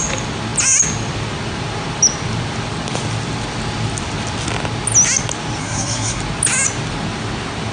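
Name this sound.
marmoset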